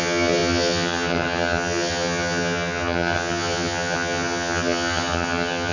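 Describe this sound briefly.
Train running on rails: a steady rumble with a faint high squeal of the wheels over it.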